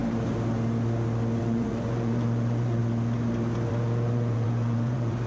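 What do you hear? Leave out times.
Cub Cadet RZTL 54-inch zero-turn lawn mower engine running steadily at a constant speed.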